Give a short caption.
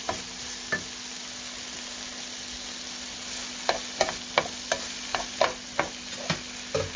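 Diced cooked nopales sizzling in a pan with fried onion as a wooden spoon stirs them, knocking against the pan in irregular clicks. The clicks are bunched just after the nopales go in and again later in the stirring.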